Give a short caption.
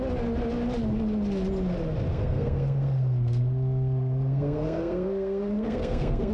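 Skoda Fabia Super 1600 rallycross car's 1.6-litre four-cylinder engine at racing revs, heard from inside the cockpit. Its pitch climbs and drops again and again through gear changes and lifts, with loud tyre and surface noise underneath.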